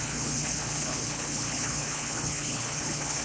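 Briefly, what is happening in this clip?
Soda blaster running continuously: compressed air and sodium bicarbonate hissing out of the blast nozzle onto stone, over a steady low hum.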